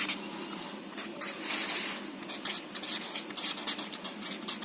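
Felt-tip marker scratching and squeaking on paper in quick, uneven strokes as words are written out by hand.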